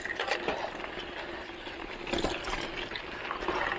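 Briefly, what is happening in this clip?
Electric mountain bike's motor running with a steady whine under the hiss of tyres on a dirt trail.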